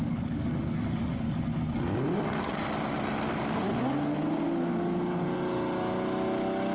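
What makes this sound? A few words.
race car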